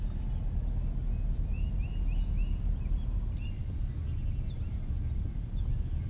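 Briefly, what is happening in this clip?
Outdoor ambience on a pond: a steady low rumble.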